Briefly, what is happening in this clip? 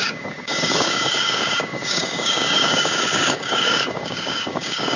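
Wood lathe spinning a wooden spindle while a hand chisel cuts it: a rough scraping hiss over the lathe's steady hum, broken by many short gaps as the tool lifts off the wood.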